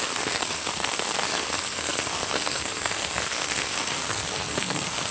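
Heavy rain falling steadily, a dense, even hiss of downpour.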